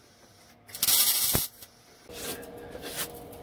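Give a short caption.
MIG welder laying a series of short spot welds on sheet steel.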